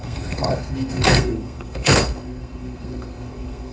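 Plastic-bagged magazine packages being handled on a metal display hook: two short crinkling clatters, about a second in and again a second later, over a faint steady hum.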